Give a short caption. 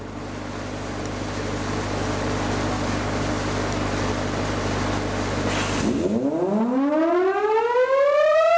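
SS Shieldhall's siren being tested.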